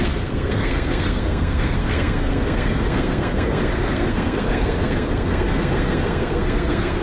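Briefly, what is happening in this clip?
CSX mixed freight train rolling past close by: a steady rumble of steel wheels on rail with a continuous clatter of clicks as the car wheels run over rail joints.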